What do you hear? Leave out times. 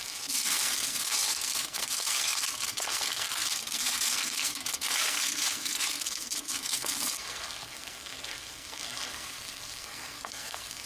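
Chicken and vegetables sizzling in a wrought-iron skillet over a charcoal fire, with the scrapes and taps of a wooden spatula stirring them.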